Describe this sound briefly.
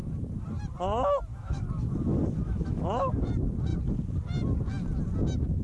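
A flock of Canada geese honking, many overlapping calls.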